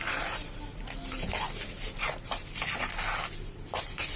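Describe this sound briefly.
Metal spoon stirring thick gram-flour batter in a steel bowl: uneven scraping and clicking of the spoon against the bowl's sides.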